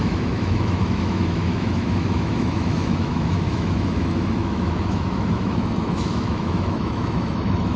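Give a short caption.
Steady city street traffic rumble from passing vehicles.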